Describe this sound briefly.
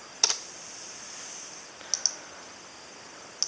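Separate presses on a computer keyboard.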